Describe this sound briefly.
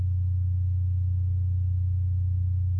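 A steady low hum, one unchanging tone with nothing else heard.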